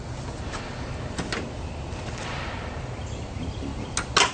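A few light clicks, then near the end two sharp, ringing metallic clanks close together from the pickup's tailgate as it is worked off its hinges.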